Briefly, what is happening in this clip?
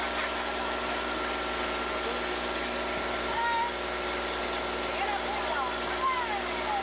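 A boat's motor running steadily, an even hum under everything.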